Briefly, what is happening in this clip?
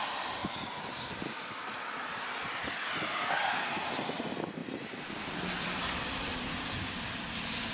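Rain pattering on the clear windscreen and canopy of an e-bike rain cover while riding, mixed with wind and the hiss of tyres on a wet road.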